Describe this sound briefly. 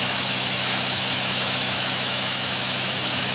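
High-pressure water jetting at 500 bar: a loud, steady hiss of the water jet over the even hum of the jetting pump's engine, cutting in abruptly.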